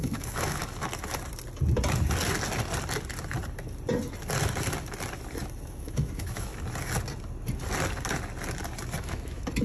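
Breaded butterfly shrimp being tossed into an air fryer's basket: irregular light rustling and clattering as the pieces are dropped in and moved around, with one sharp click about three and a half seconds in.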